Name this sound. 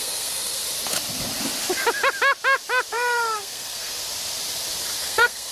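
fountain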